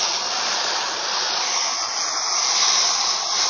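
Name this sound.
gas torch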